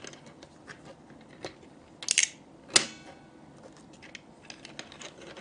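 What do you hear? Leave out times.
Small plastic toy crane-game candy machine worked by hand: irregular sharp plastic clicks and several stretches of fast rattling from its claw mechanism and controls.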